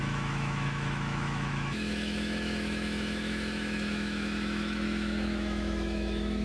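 Riding lawn mower's small engine running steadily as it drives across a lawn. Its note jumps abruptly to a higher steady pitch about one and a half seconds in.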